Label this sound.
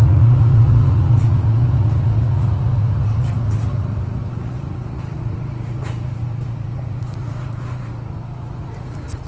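motor hum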